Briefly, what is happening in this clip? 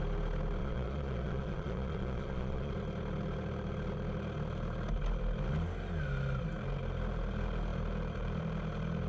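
Suzuki GSX-R750 sport bike's inline-four engine running at low riding speed.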